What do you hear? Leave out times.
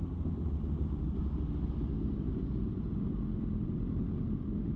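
Motorcycle engine accelerating.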